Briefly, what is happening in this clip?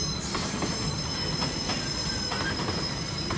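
Empty freight container flatcars rolling slowly over yard tracks: a steady rumble of wheels on rail.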